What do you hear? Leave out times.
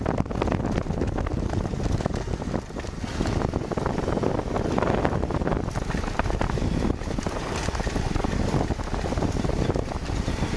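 Steady wind rumble on the camera microphone over the running engine of an adventure motorcycle riding a gravel dirt road.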